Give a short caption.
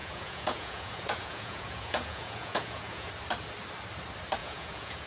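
Machete chopping green bamboo.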